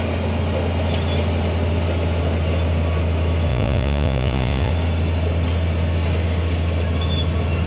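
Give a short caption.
Komatsu crawler bulldozer's diesel engine running steadily under load, with faint clanking from its tracks.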